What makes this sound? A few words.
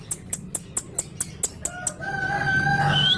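parakeet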